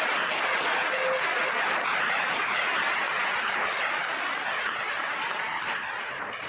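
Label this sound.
crowd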